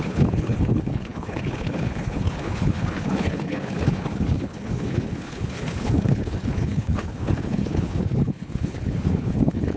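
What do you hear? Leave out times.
Dog sled in motion behind a husky team.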